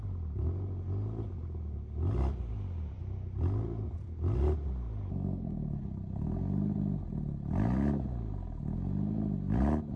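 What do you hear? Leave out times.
BMW M135i's 2.0-litre turbocharged four-cylinder, cold, idling steadily through a Remus sport exhaust with the exhaust valve closed.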